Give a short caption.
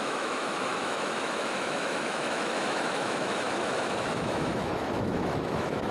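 Ocean surf breaking on a beach.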